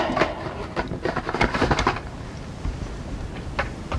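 Carded toy cars' plastic blister packs crinkling and clicking as they are handled: short bursts of rustling and light clicks in the first couple of seconds, then a single click near the end.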